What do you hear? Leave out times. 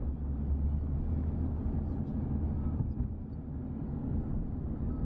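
Steady low rumble of street traffic and city background noise.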